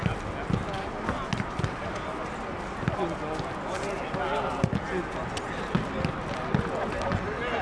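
Football being kicked in a training passing drill: several sharp thuds of boot on ball, the loudest about four and a half and five and a half seconds in, over players' indistinct voices and calls.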